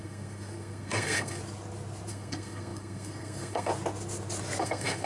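Items being handled on a wooden desk: one sharp knock about half a second in, then a few light clicks and taps near the end, over a faint steady hum.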